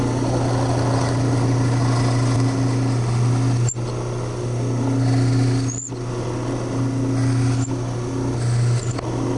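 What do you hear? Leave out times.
Drill press motor running with a steady hum while drilling holes in plywood, with a few sharp clicks.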